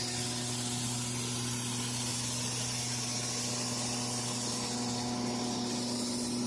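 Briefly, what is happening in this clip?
Hexagon paper tube forming machine running: a steady motor hum with a high hiss over it.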